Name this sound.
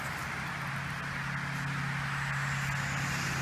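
engine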